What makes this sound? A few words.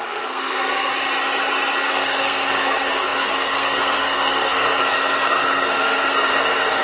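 hair dryer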